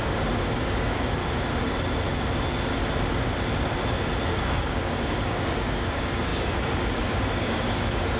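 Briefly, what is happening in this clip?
Diesel locomotive engine running steadily, a loud even drone with a constant pitch.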